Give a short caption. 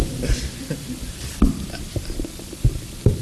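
A few soft thumps and knocks, about five at irregular intervals, over quiet room tone.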